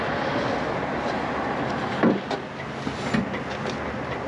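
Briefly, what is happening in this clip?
A steady mechanical hum with several sharp knocks through it.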